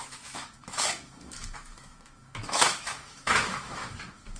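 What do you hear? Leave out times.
Cardboard box of Upper Deck Extended Series hockey cards being torn open and its card packs unwrapped, the wrappers crinkling and tearing in short irregular rasps.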